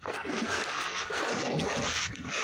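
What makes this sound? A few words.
water splashing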